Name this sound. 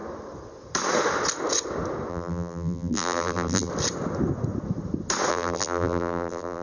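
shotgun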